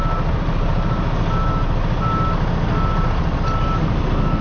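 Truck backup alarm beeping at a steady pace, about one short beep every 0.7 seconds, over the low, steady running of a diesel semi-truck engine as the rig reverses.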